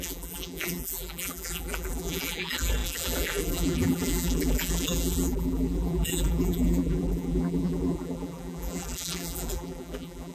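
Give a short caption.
A person chewing food close to the microphone, faint.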